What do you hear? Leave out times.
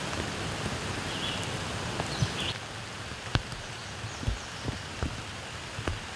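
Rain falling, a steady patter with heavy drops landing one by one as sharp, irregular taps.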